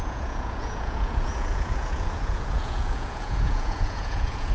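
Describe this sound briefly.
Low rumble of road traffic on a city street.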